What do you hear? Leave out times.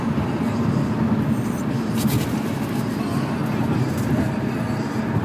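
Steady rumble of road and engine noise inside a moving car's cabin.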